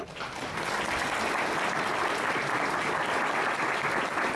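Audience applauding, a few first claps swelling within a second into steady, full applause.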